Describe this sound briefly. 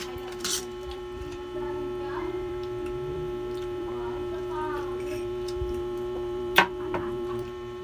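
Forks clicking and scraping on plates and the small sounds of eating noodles, as short scattered clicks over a steady electrical hum.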